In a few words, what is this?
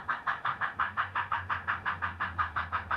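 steam locomotive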